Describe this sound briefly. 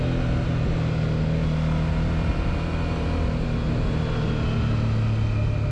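Suzuki V-Strom 650 XT's 645 cc V-twin engine running while riding, its pitch rising and falling as the bike speeds up and slows, over a steady rushing noise.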